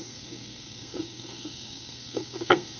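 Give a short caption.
A steady hiss, with scattered light clicks and taps from the tools and connector pins being worked on the circuit board during desoldering.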